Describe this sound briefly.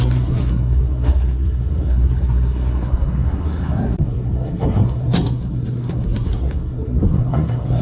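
Fishing boat's engine running steadily with a low hum, with scattered clicks and knocks of fishing tackle and deck handling over it.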